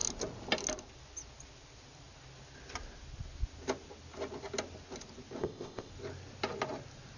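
Open-end wrench clicking and clinking against the bolts and steel firewall as it turns the horn-bracket bolts, in scattered irregular ticks with the loudest cluster near the end. The bolts are stiff, having had no penetrating oil.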